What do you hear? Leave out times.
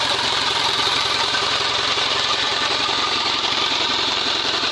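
Isuzu 4HF1 four-cylinder diesel engine idling steadily. The engine has heavy blow-by from worn piston rings with too large a gap.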